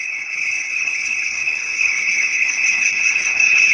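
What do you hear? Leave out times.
Crickets trilling in a steady high chorus, a nature-ambience recording laid over the picture, fading in quietly and growing steadily louder.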